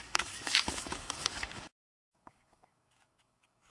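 Handling noise from a hand at a compact camera: a quick run of clicks and knocks for about two seconds, then the sound cuts off to silence.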